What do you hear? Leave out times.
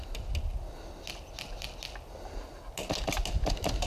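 Sharp cracks of airsoft gunfire and BBs striking, in scattered single cracks and quick runs of three or four.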